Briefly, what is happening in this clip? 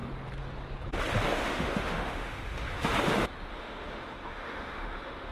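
Sea washing and splashing over a rock shelf at the water's edge.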